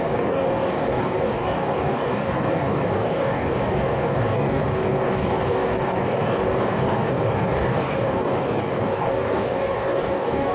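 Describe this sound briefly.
Nagoya Municipal Subway 3050-series train heard from inside the car, running between stations in the tunnel: a steady rumble of wheels on rail.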